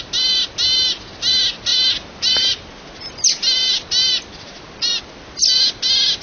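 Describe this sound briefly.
Wild birds calling: repeated short series of rapid, harsh notes, with a few thin, high, gliding whistles among them, over a faint steady hiss.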